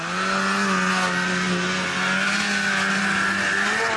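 Snowmobile engine held at high revs under throttle, a steady drone that climbs in pitch and loudness over the first second and drops back shortly before the end.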